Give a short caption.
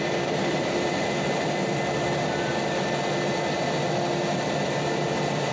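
Airbus A320's IAE V2500 turbofan engines running steadily at low thrust as the airliner taxis close by: an even jet rush with a few steady whining tones over it.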